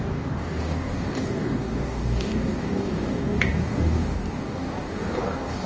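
Shortcrust pastry dough of flour, cold butter and egg being squeezed and worked by hand in a glass bowl: faint, soft squishing with a few small clicks.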